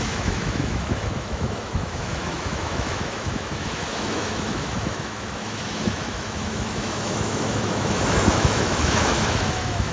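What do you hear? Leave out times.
Small sea waves breaking and washing up over a sandy, pebbly shore.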